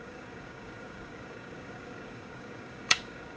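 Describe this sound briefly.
Steady whir of the cooling fan in a home-built e-bike battery discharge station made from a computer power-supply case.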